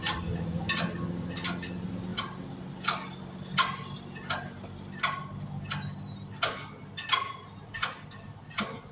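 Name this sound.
turn signal flasher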